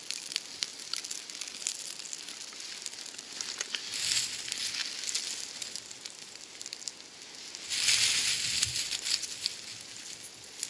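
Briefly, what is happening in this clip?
Small fire of feather sticks and wood shavings crackling and hissing, with rustling and knocks as dry twigs are handled and laid on it.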